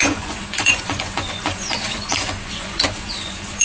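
Metal spoon stirring cornstarch and water in a small bowl, clinking against the bowl in irregular taps: a quick run of clicks at the start, scattered single ticks, and two sharp, loud ones near the end.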